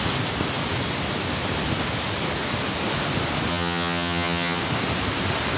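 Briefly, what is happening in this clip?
Steady rain falling on a street, an even hiss with a few faint clicks.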